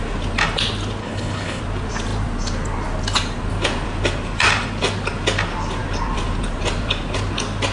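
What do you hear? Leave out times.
Close-miked eating by hand: scattered crunches and wet clicks of fingers picking through crisp fried food and of biting and chewing.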